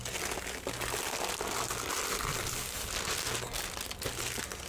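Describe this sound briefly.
Plastic packaging crinkling and rustling as a rolled diamond painting canvas in its plastic wrap is taken out and handled.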